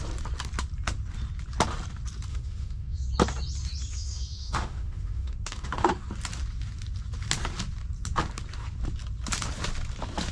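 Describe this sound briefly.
Plastic bottles and dry debris being handled and pulled from brush: irregular crackling, snapping and crunching throughout.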